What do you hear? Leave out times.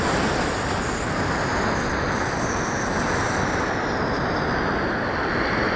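Radio-controlled model airplane's motor and propeller heard from the plane's onboard camera as it flies, with air rushing past.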